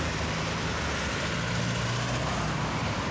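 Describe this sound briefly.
Steady road traffic going round a roundabout: cars, vans and minibuses pass one after another with engine and tyre noise.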